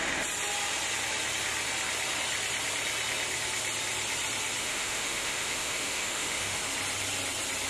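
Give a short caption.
Band sawmill running, its blade cutting lengthwise through a teak log with a steady, loud mechanical noise.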